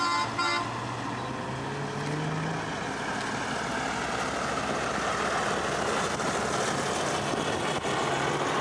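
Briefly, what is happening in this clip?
Convoy of heavy trucks driving past, diesel engines pulling and tyres on the road, with one engine rising in pitch as it accelerates.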